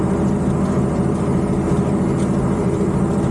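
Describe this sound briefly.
Tractor engine running steadily at a constant pitch.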